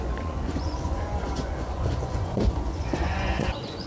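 Two sharp knocks about a second apart, the first the louder, over a steady low rumble.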